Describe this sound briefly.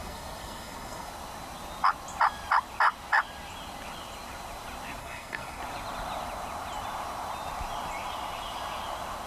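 Wild turkey yelping in several runs of short, evenly spaced notes.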